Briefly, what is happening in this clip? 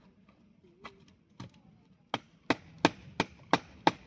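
Large fixed-blade knife chopping into a wooden branch.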